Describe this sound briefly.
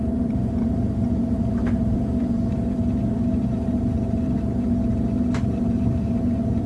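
Steady mechanical hum of running machinery, holding one pitch throughout.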